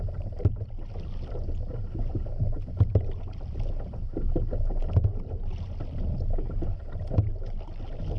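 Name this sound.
kayak paddle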